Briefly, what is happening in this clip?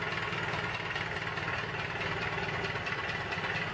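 International Harvester 454 tractor's C157 four-cylinder gasoline engine idling steadily after a cold start.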